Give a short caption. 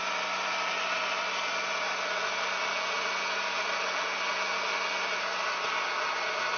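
Jaipan Fruttica blender running at one steady speed, its motor giving an even, constant-pitched whine as it purées watermelon chunks into juice.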